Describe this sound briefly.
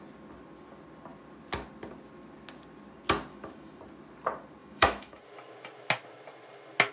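Minced fatty pork paste being slapped by a gloved hand against a stainless steel bowl.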